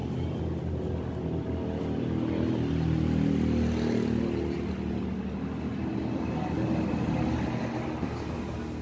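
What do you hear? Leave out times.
A motor vehicle engine running close by.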